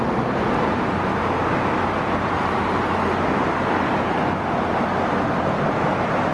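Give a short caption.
Street traffic: cars and a transit bus driving through an intersection, a steady rush of engines and tyres.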